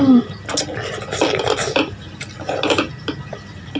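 Ramen noodles being slurped and chewed in several noisy bursts, opening with a short falling vocal sound, with light clicks of utensils against the bowl.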